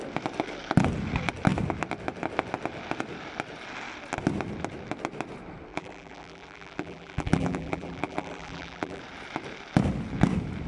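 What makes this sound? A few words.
fireworks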